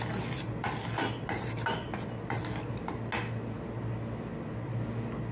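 Metal spoon scraping and clinking against a stainless steel pot while stirring a blended shallot, garlic and tomato spice paste being sautéed in oil, about eight clinks over the first three seconds or so. After that only a low steady hum remains.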